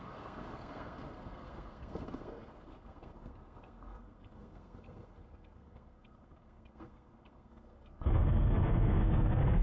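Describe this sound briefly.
Vehicle road noise recorded by a dashcam: quiet cab noise with faint scattered clicks.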